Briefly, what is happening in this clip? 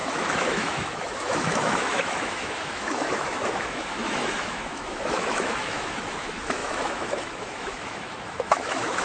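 Ocean surf.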